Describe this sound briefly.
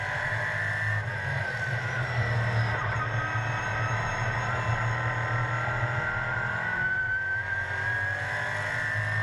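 Sportsman-class oval race car's engine heard from inside the car at racing speed.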